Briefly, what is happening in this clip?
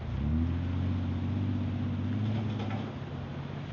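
Outboard motor of a rigid inflatable boat.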